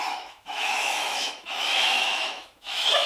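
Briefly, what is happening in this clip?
A red rubber balloon being blown up by mouth.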